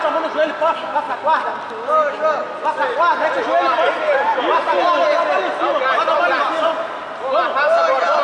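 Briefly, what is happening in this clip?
Several men's voices talking and shouting over one another, with crowd chatter and some laughter.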